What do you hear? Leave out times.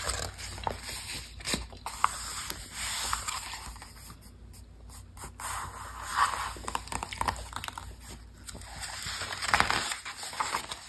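Soft handling of a glossy magazine: long acrylic nails tap and scratch on the coated paper with many light clicks, while a page is turned with a crinkling paper rustle.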